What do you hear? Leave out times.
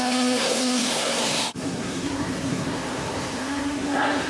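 CNC router spindle running steadily while milling 6061-T6 aluminum under mist coolant: a steady whine over a loud hiss.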